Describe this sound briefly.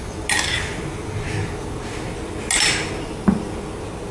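Metal spoon clinking and scraping against a ceramic bowl and plate as food is spooned out: five or so sharp clinks with a brief ring.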